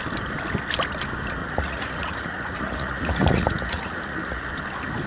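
Water lapping and splashing against a sailing kayak's hull as it moves through light chop, with wind on the microphone. A louder slap or thump comes a little past halfway.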